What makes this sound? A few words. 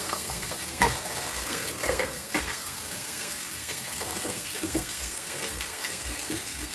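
water tap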